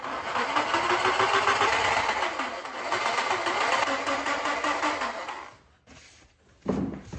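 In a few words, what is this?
power scraper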